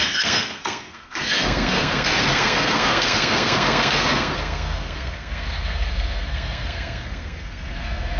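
A sectional garage door clacks as it is unlatched, then is pushed up by hand with its rollers rattling loudly along the metal tracks for about three seconds. Under it and after it, a Chevrolet Silverado pickup's engine runs with a steady low rumble.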